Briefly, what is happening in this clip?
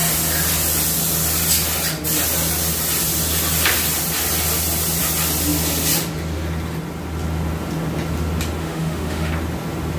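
A steady low machine hum with a slight regular pulse, under a constant hiss, with a couple of faint clicks.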